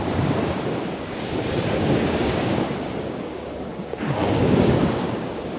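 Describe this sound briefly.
Ocean surf: waves washing in and drawing back in a steady hiss that rises and falls.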